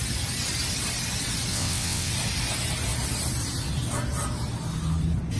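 Hose-fed coil-cleaner spray gun spraying foaming cleaner onto a dirty AC condenser coil: a steady hiss that thins out about three and a half seconds in, over a steady low hum.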